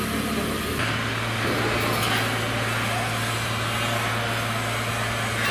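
Steady low machine hum with a haze of background noise from shipyard machinery; the mix of the hum shifts about half a second in, and there is a single light click near the end.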